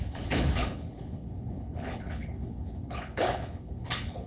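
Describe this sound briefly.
A few scattered knocks and clacks of things being handled.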